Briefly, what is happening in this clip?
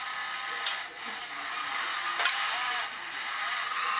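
Small electric motors and gears of a radio-controlled model cable backhoe whining as it swings and works its bucket cables, the pitch gliding up and down as the motors speed up and slow.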